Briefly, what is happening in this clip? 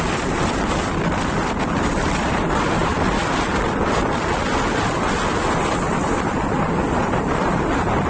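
Strong wind blowing steadily over the microphone, with rough, wind-driven lake waves splashing and washing against a jetty.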